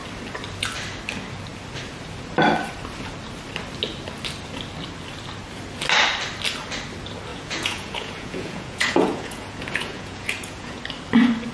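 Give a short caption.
Metal forks clinking and scraping against ceramic plates, with chewing, in sharp separate taps.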